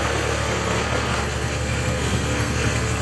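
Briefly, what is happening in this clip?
Diesel engines running steadily.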